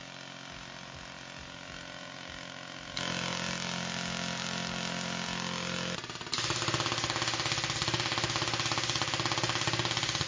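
Homemade Tesla coil's electric arcs buzzing with a steady, evenly pitched tone as they strike a plasma lamp and the phone on top of it. The buzz switches on abruptly and gets louder in two steps, about three and a half and about six and a half seconds in.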